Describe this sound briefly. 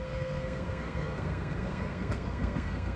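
Union Pacific heritage passenger cars rolling past: a steady rumble of wheels on rail with scattered clicks over the rail joints and a thin, steady high whine.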